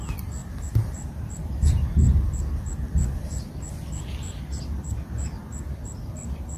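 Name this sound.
chirp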